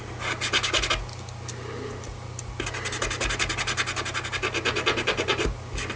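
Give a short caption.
Fingertip rubbing powdered graphite pigment onto a small model steel coil: faint, rapid scratchy rubbing in several spells with short pauses between them.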